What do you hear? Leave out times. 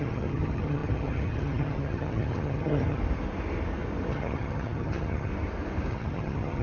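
Passenger train running along the track: a steady low rumble of wheels on rails.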